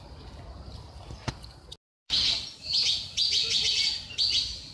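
Birds chirping and twittering in quick, high-pitched bursts. They start after a short break in the sound about two seconds in; before that there is only a faint outdoor background with a single click.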